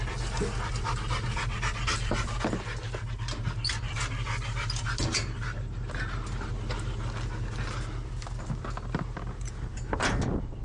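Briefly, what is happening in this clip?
Deer hounds panting hard, winded from running and fighting, over a steady low hum.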